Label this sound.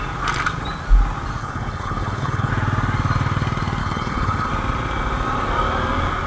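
motorcycle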